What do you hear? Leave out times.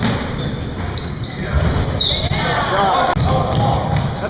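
Basketball being dribbled and bounced on a hardwood gym floor during a game, with sneakers squeaking and players calling out, all echoing in a large hall.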